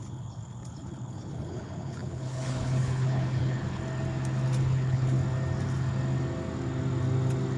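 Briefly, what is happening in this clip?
Crickets trilling steadily, with scattered soft crackles from a small twig fire catching in a folding steel wood stove.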